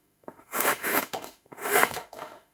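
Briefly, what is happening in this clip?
Gerber Asada cleaver-blade folding knife slicing through cardboard.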